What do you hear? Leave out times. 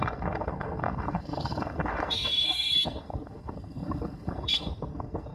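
Wind buffeting the microphone and road noise of a moving motorcycle, cut by short, high-pitched electric horn honks.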